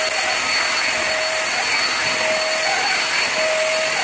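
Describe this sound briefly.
MAXHEALTH vacuum cleaner running steadily: an even whine over a hiss of airflow as its floor nozzle is pushed over a rug.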